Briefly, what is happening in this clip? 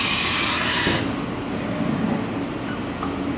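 1996 Haas VF3 CNC machining center running tool changes with its umbrella-type tool carousel.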